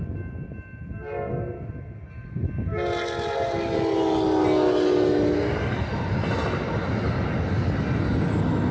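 A passenger train's multi-chime locomotive horn gives a short blast about a second in, then a long blast from about three seconds in whose pitch drops as the locomotive reaches the crossing. This is the close of the standard grade-crossing horn signal. The train's cars then pass with a steady rumble of wheels on rails.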